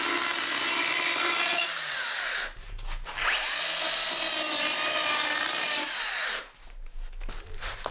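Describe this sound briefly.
Chainsaw running at full speed as it cuts into a cardboard box.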